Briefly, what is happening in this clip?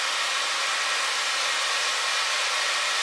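Gold stage fountain firework burning with a steady hiss of spraying sparks.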